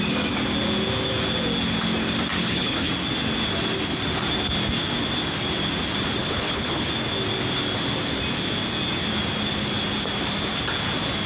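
Rural outdoor ambience: a steady high insect drone with many short, high bird chirps repeating throughout, and a faint low thump about four and a half seconds in.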